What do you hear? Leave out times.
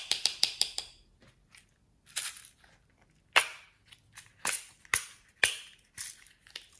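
Small plastic containers being handled, snapped open and emptied onto slime: a string of sharp clicks and short rattles.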